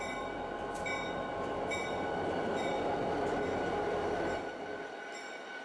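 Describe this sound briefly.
NJ Transit EMD GP40-2 diesel locomotive approaching and passing.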